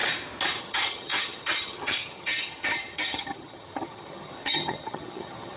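A hand hammer striking red-hot steel held in tongs on a Peter Wright anvil, about ten blows at roughly three a second, hammering a bend out of a forged patch. After a couple of light taps comes one loud ringing clang of steel on the anvil.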